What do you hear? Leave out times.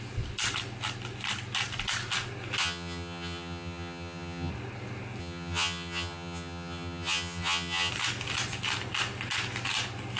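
Plastic 3x3 Rubik's Cube being turned by hand: quick runs of light clicks as the layers snap round, broken by short pauses.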